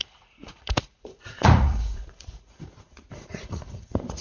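Dull thumps, clicks and rustling of bedding as a small dog moves about on a bed with a plush toy, the loudest thump about one and a half seconds in.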